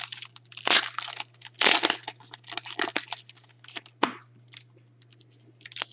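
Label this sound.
foil wrapper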